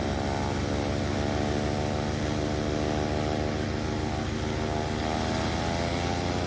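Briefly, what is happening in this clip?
Antonov An-2's nine-cylinder radial engine running with its propeller turning, loud and steady.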